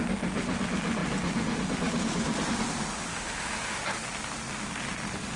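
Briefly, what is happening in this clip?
Steam locomotive 99 7232-4, a Harz metre-gauge 2-10-2 tank engine, chuffing rhythmically as it approaches, louder as it nears.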